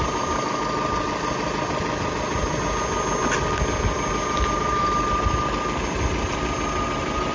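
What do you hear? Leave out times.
Car engine idling steadily, with a thin steady whine above it.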